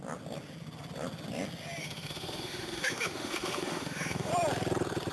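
Motocross bike engine running and getting louder as the bike comes up close, its rapid even pulsing steady by the end, with voices of people nearby.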